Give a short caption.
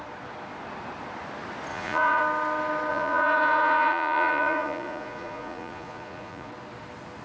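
Diesel freight locomotive sounding a multi-chime air horn in the grade-crossing pattern: long, long, short, long.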